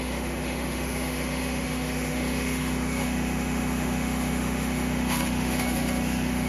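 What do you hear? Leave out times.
Small gas engine of a RuggedMade 28-ton hydraulic log splitter running steadily, its note shifting a few times as the hydraulic ram works a water oak split against the wedge.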